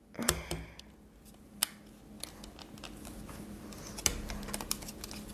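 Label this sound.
toy figure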